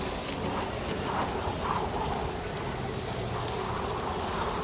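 Steady rain-like patter and hiss, with faint soft tones coming and going behind it.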